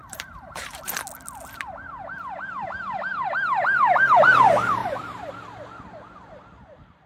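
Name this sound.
siren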